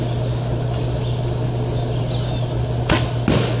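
A longbow shot: a sharp snap as the string is released, then about half a second later a louder crack as the arrow strikes the target and pops the balloon.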